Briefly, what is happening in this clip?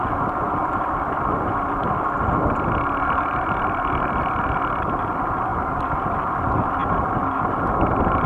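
Steady wind buffeting and road rumble picked up by a camera riding on a moving bicycle.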